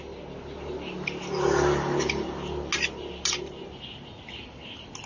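A metal spoon and fork clink against a plate several times as food is scooped up, with a brief muffled noise about two seconds in.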